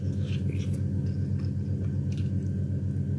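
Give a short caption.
A person chewing and gnawing cooked meat off a bone, with scattered short wet smacks and clicks, over a steady low hum.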